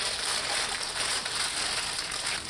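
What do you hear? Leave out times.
Crinkling and rustling of a sheet of food wrapping paper as a filled sandwich is rolled up tightly in it, kimbap-style, with irregular crackles throughout.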